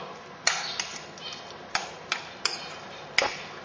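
A spoon knocking and scraping against a glass mixing bowl while stirring a thick mash, giving about eight sharp, irregular clinks.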